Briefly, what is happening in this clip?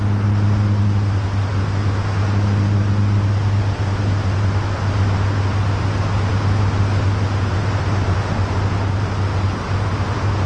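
XtremeAir XA42's six-cylinder Lycoming 580 engine and propeller droning steadily in flight, under heavy wind rush on the wing-mounted microphone.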